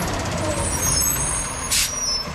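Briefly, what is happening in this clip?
Diesel engine of a Freightliner garbage truck with a Labrie Expert 2000 side-loader body running.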